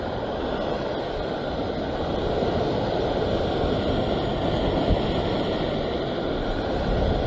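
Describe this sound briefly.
Ocean surf washing and foaming against a rock ledge, a steady rush of waves with wind buffeting the microphone.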